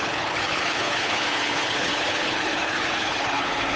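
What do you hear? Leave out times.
Compact tractor engine running steadily while it drives a snowblower attachment that is throwing snow.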